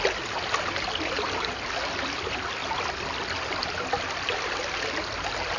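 Shallow stream flowing over stones, a steady rush of water that cuts in just after the start.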